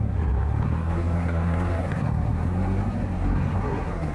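Toyota 4Runner's engine running steadily, low-pitched.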